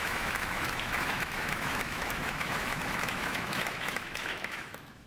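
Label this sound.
applause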